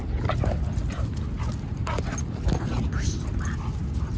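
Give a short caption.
Dog whining and yipping in short calls, over a low steady rumble.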